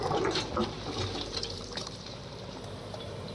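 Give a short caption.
A JCB tracked excavator digging into a rocky slope.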